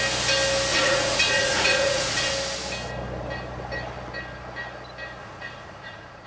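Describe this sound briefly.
A 1921-built 0-6-0 steam switcher locomotive hissing loudly as it vents steam.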